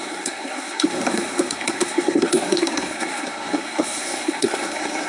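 Rolling pin flattening a ball of yeast dough into a round: faint scattered taps and clicks, with a quick run of soft knocks in the middle.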